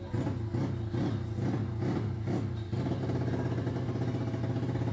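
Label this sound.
motorcycle engine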